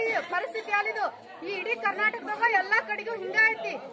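Women's voices talking over one another in a crowd: speech and chatter, with no other sound standing out.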